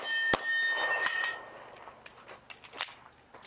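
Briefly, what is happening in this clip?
Handgun shots in rapid strings, each bullet striking a steel plate target that rings with a metallic clang. There are three quick strings of fire with short pauses between them.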